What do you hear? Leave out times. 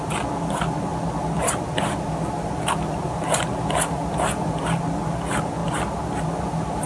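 A blade scraping the ridged green skin off a silk squash (angled luffa).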